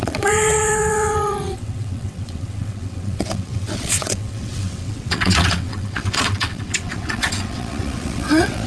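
A single drawn-out meow lasting a little over a second, holding a fairly steady pitch. It is followed by scattered light knocks and rustles of handling, and a short rising squeak near the end.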